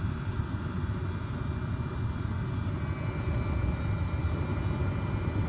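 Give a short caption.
Bison Airlighter 420 fire starter locked on, its butane torch and built-in air blower driving a jet of flame and air into a burning log fire.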